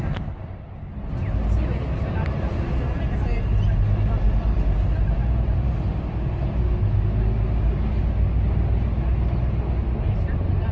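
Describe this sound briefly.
Street traffic and the rumble of a moving tour bus heard from its upper deck, a steady low noise throughout.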